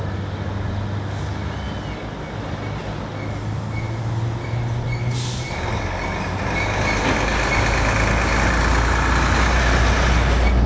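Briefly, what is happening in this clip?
A heavy vehicle engine humming steadily.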